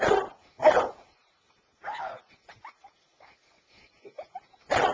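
Basset hound barking: two loud barks in quick succession, a softer one about two seconds in, and another loud one near the end, with small faint sounds between.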